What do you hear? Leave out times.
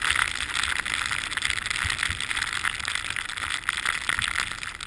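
Snowboard sliding over snow: a steady hiss of the board on the snow that fades and swells again.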